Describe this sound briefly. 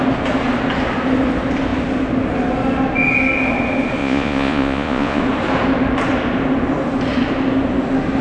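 Ice hockey play in an arena: skate blades scraping, sticks and puck clacking, and players' and spectators' voices calling out, over a steady low hum.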